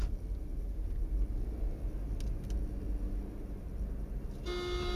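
A car on the road, heard from inside the cabin by a dash cam: a steady low rumble of engine and road noise. Near the end, a horn gives one short blast.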